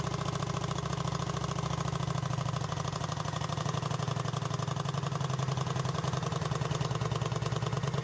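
2009 Kawasaki Vulcan 900 Custom's V-twin engine idling through its stage 1 modified stock exhaust (cover off, end pipe cut off, holes drilled in the baffle caps), a steady rapid pulsing that reads about 92 dB on a sound meter. It idles down partway through.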